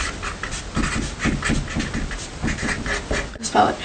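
Felt-tip marker writing a word on a paper sheet: a quick run of short scratching strokes.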